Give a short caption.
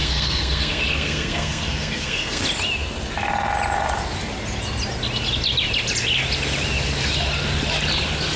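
Small birds chirping and calling intermittently over a steady low outdoor background noise.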